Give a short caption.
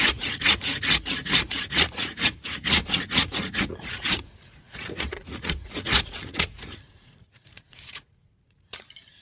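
A bushcraft knife blade scraping shavings off a dry wooden stick in fast, even strokes.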